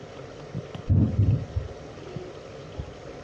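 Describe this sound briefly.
Tomato sauce simmering in a saucepan on the stove, a steady low bubbling and crackling.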